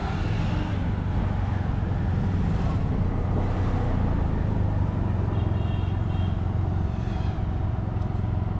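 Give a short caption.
Steady engine hum and road noise from riding in an open three-wheeled auto-rickshaw through street traffic.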